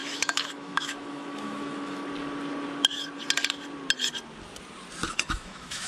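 A metal spoon scraping and clinking against a pan and plate while thick green-plantain mash is spooned out: a string of light, irregular clinks. A steady low hum runs under it and slides down and fades about three and a half seconds in.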